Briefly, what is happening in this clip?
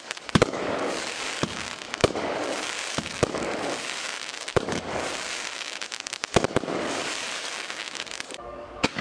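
A 200-gram, 16-shot consumer fireworks cake firing.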